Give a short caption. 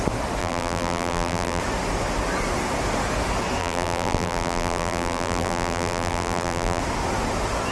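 Indoor surf simulator's pumped sheet of water rushing steadily up the artificial wave, an unbroken loud rush of water.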